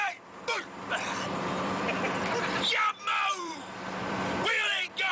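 A man shouting a haka chant in short, forceful calls, with a steady low hum of the bus engine underneath.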